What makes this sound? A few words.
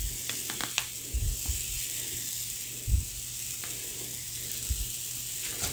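frying batter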